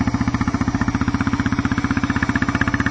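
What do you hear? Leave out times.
Onboard riding noise from an electric pit bike: wind buffeting the bike-mounted microphone, with a Suzuki LTZ 400 quad's engine running alongside.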